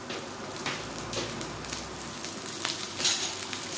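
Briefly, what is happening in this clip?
Food sizzling on the plate of an electric 2-in-1 hotpot grill, with scattered sharp pops throughout.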